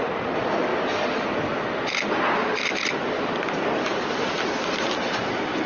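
Steady background noise beside a railway line while trains are still far off, broken about two seconds in by one short sharp click and, half a second later, by two more in quick succession.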